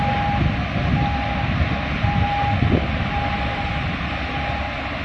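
Wind buffeting the microphone in a low, gusting rumble over a steady hiss, with a faint thin tone that keeps cutting in and out.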